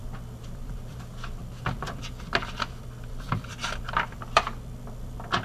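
A scatter of light clicks and rustles, handling noise, over a steady low electrical hum. No clarinet note is played.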